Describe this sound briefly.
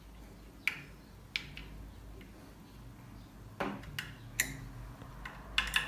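Irregular light metallic clicks and taps as an aluminium adjustable stock-comb mechanism is worked by hand in a bench vise. They come in small clusters.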